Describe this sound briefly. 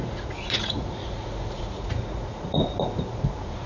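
A foil-wrapped block of butter is cut with a plastic knife on a wooden board.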